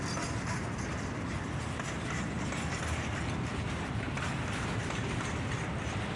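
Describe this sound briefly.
Freight train wagons, covered boxcars and hoppers, rolling past close by: a steady rumble and rattle of steel wheels on the rails.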